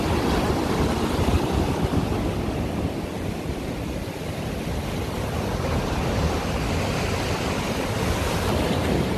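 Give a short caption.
Sea waves breaking and washing over a rocky, pebbly shore in a continuous rush, with wind on the microphone.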